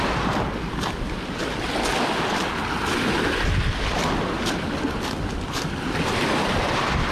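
Small waves washing onto a small-pebble beach, the wash swelling twice, with scattered sharp clicks through it and wind buffeting the microphone.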